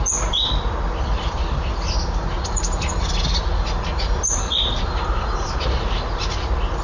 Recorded using Mixpre6 and USI Pro, Blue-tits and Sparrows, maybe a robin or two that seem to gravitate towards a certain bush in the garden. I clipped the microphones onto the bush, and tried to capture not only their calls but also their wingbeats.
Colchester, UK, 25 December 2018